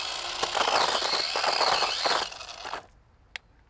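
Toy-grade RC car's small electric motor whining up in pitch and then holding, with gravel crunching and crackling under its wheels: the car is struggling to move on gravel. The motor and crunching stop about three seconds in.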